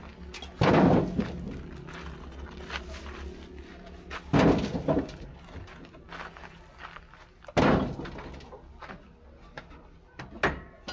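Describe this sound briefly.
Irregular knocks and clatter of hard objects being handled.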